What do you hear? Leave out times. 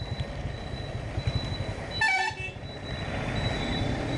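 Motorcycle riding noise, a steady rumble of wind and engine.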